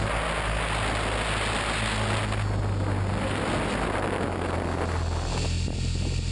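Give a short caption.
Align T-Rex 450 Pro electric RC helicopter heard from a camera mounted on its nose: the motor and main rotor run with a steady drone.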